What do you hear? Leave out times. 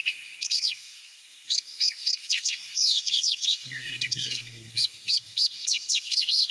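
Songbirds singing, with rapid runs of high chirps that repeat without a break.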